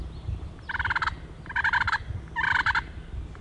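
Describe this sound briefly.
A hunter's slate turkey call scratched out in runs of sharp, quick yelps, with wild turkeys gobbling in answer.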